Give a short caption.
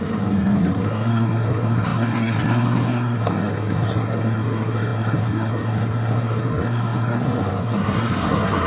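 Vehicle engine held at raised revs under heavy load, dipping and picking up again a few times, while a Jeep Grand Cherokee bogged in deep mud is pulled out on a rope.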